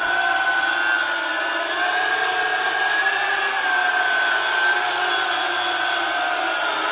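Multirotor model's electric motors and propellers whining in a hover: several steady tones that drift gently up and down in pitch as the throttle is worked to hold it close.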